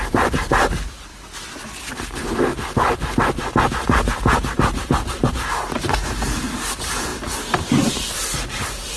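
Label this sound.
rubbing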